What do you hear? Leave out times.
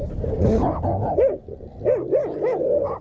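Dogs barking, yipping and whining in quick runs of short calls.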